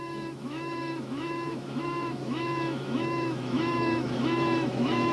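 Queen honeybee piping: a run of short, clear tooting notes, about two a second, each rising briefly at its start and falling off at its end, over a steady low hum. This is the piping of a newly emerged virgin queen announcing herself to rival queens still in their cells.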